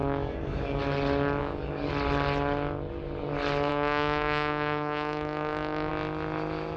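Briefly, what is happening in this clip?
Pitts Special aerobatic biplane's piston engine and propeller running at display power, its pitch swinging up and down through the manoeuvres.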